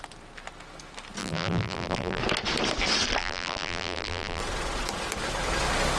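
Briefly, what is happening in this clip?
Car tyre rolling over and crushing a slime-filled toy sheep on asphalt.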